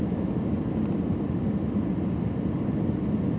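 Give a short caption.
Steady low roar of an Airbus A320's jet engines and airflow, heard inside the passenger cabin during the descent to landing.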